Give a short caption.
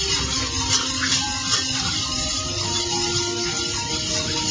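Wire whisk scraping and rattling steadily against the bottom and sides of a stainless steel pot, stirring a thin béchamel of milk, butter and flour as it heats toward a boil.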